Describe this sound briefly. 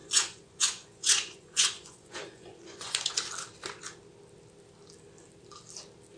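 Close-up crunching of a raw celery stick being bitten and chewed.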